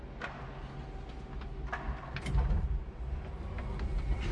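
Electric forklift running, heard from inside its cab: a steady low hum and rumble with a few sharp knocks and clicks, and heavier low rumbles about halfway through and near the end.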